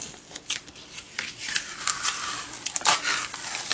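Cotton fabric being peeled off a sticky cutting mat's fabric support sheet and the plastic mat being handled: irregular crinkling, tearing-like rustle with a few small clicks.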